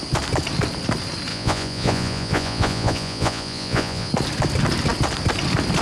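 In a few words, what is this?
taps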